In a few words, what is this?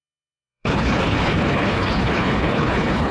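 outdoor ambience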